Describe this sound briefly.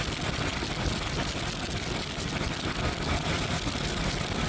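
Steady rush of wind over a motorcycle-mounted camera, mixed with the Yamaha MT-07 Tracer's parallel-twin engine running at cruising speed.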